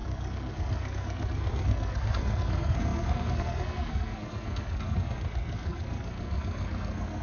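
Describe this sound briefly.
Ferguson TEF20 tractor's four-cylinder diesel engine running steadily, with small rises and falls in loudness.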